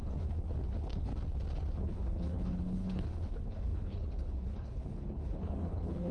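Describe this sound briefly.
Rally car engine driven hard, heard from inside the cockpit.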